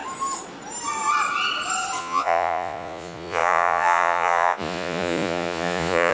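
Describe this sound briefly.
Dogs whimpering and yelping while being held down and injected at a vaccination camp, with people's voices around them.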